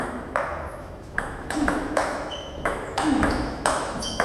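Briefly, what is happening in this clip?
Table tennis rally.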